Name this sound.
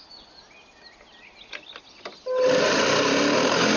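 lawn mower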